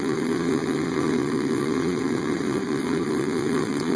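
Kawasaki ZX6R motorcycle's inline-four engine idling steadily.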